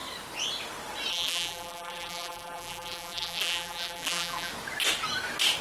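Seven finger snaps. A single snap comes about a second in, then six more from about the middle on, speeding up to roughly one every half second.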